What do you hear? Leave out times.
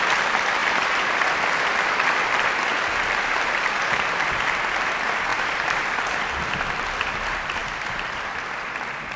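A large audience applauding in a concert hall.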